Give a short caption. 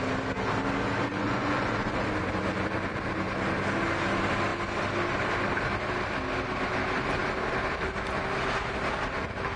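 Engine and road noise of vehicles under way, heard from a moving car, with one engine note climbing slowly in pitch.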